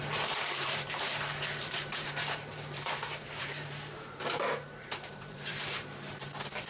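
Saucepan of water heating on the hob, ticking and crackling irregularly as small bubbles form on the base before it boils, over a steady low hum. One louder knock comes a little past halfway.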